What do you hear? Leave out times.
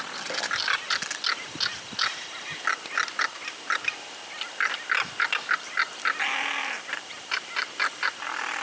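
Birds calling: many short, sharp chirps in quick succession.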